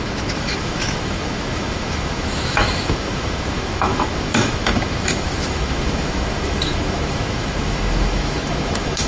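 Scattered light metallic clicks and taps as small Honda Cub engine parts and pliers are handled at the bare aluminium crankcase half, the sharpest about four and a half seconds in.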